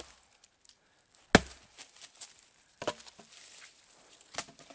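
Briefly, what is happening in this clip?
Small forest axe chopping firewood.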